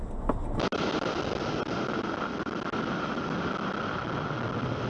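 Motorcycle riding along, heard from an onboard camera: a steady rush of wind and engine noise with a constant whine running through it. It begins after a sudden cut, about a second in, from a car's low in-cabin rumble.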